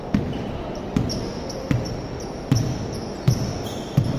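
A basketball being dribbled on a hardwood gym floor, six steady bounces about 0.8 s apart, ringing in the large hall. Short high squeaks sound between the bounces.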